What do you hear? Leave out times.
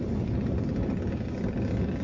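The 50cc single-cylinder two-stroke gasoline engine (DL-50) of a quarter-scale RC Extra 300S aerobatic plane running in flight.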